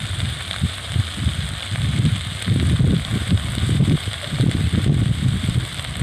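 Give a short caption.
Amaranth leaves sizzling in hot mustard oil in a steel karahi over an open twig-and-straw fire, with crackling.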